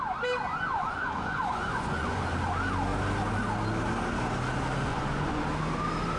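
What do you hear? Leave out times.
Unmarked Ford Mondeo police car's siren.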